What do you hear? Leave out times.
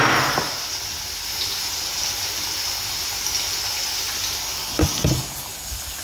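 Hot oil sizzling steadily as food fries in a pan on a gas stove, broken by a few sharp pops or knocks.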